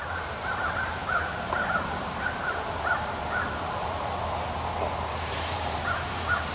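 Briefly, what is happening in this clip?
Birds outside calling over and over in short calls.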